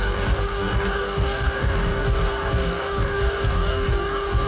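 Drill running a sanding disc attachment with a pine wheel pressed against it: a steady motor whine over the hiss of sanding, stopping near the end.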